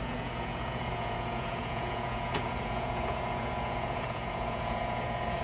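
KitchenAid stand mixer running steadily, its motor driving a pasta roller attachment as a sheet of pasta dough is rolled thin at setting seven. A single light click comes about two and a half seconds in.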